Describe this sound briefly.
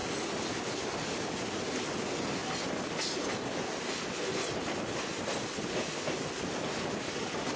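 A train running steadily over a bridge, heard from on board: an even, unbroken rush of wheel and rail noise with faint rapid ticks.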